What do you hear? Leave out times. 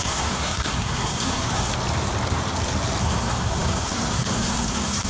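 Open fire crackling, with sharp pops scattered irregularly, over a steady sizzling hiss from sauced chicken breasts cooking on foil on the grill grate.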